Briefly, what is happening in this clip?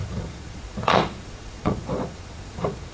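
Wax crayon scratching faintly on paper as a picture is coloured in, broken by sharp clicks and taps of crayons being put down and picked up on the table.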